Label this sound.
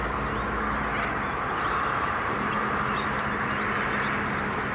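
diesel locomotive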